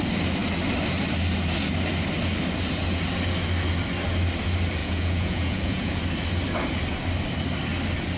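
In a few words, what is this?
freight train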